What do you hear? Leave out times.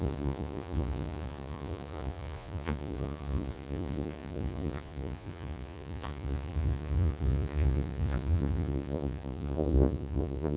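Strong sea wind buffeting the microphone: a gusty low rumble that rises and falls, with a faint steady high tone above it.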